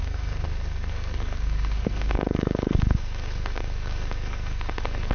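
Background noise of a silent newsreel's soundtrack: a steady low hum with scattered crackles and clicks, a short buzz a little over two seconds in, and a sharp pop about five seconds in, after which the hum drops away.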